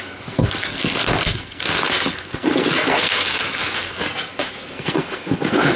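Plastic shrink wrap crinkling as it is pulled off and handled, with the cardboard box being moved about and a few sharp knocks, the clearest about half a second in.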